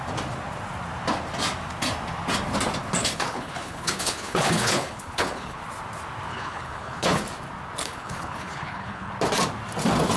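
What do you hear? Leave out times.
Corrugated sheet-metal shed panels being pulled and pried at by hand: a run of knocks and metallic rattles.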